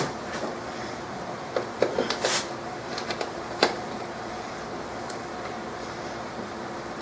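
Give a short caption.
Spark plug wires being handled and their rubber boots pushed onto the new distributor cap: scattered clicks and knocks.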